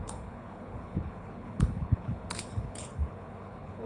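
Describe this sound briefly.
Small scissors snipping at a plastic candy tube, with handling clicks and bumps: a few sharp clicks spread through.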